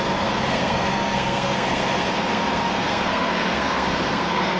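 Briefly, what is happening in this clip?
A heavy engine running steadily with a low, even hum.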